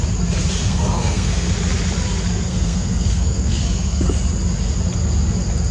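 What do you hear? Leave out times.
Steady high-pitched chirring of forest insects over a low steady hum, with a few faint soft rustles and clicks.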